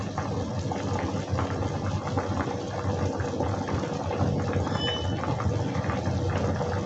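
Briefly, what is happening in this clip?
Soybean and potato curry boiling in a kadhai: a steady, fine bubbling of the cooking liquid.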